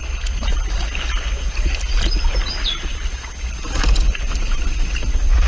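Kayak paddle strokes, the blade dipping and splashing in calm creek water, with a few sharp knocks, the loudest about four seconds in, over a steady low rumble.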